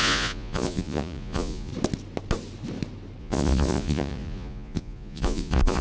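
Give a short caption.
Fireworks firing from the ground close by.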